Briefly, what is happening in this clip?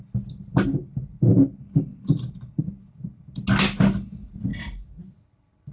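Scattered plastic clicks and knocks as hands work the LCD screen free of the tabs in a Tektronix TDS 210 oscilloscope's plastic front panel, with three louder clicks spread through.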